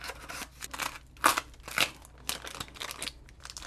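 Cardboard box and small plastic zip bag handled by hand while being unpacked: irregular short bursts of rustling and crinkling.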